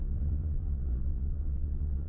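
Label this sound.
car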